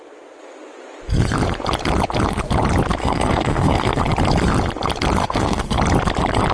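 Water being poured close by, a loud splashing run of liquid that starts a second or so in, breaks briefly about four and a half seconds in, then goes on again.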